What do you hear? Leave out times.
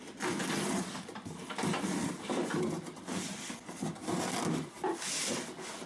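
Packing tape on a cardboard shipping box being slit with a knife and the flaps pulled open: several irregular strokes of scraping and tearing tape and cardboard.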